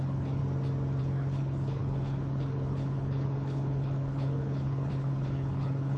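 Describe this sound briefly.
Piston engine and propeller of a single-engine light aircraft at full power, heard from inside the cockpit: a steady, unchanging drone through the takeoff roll and into the climb.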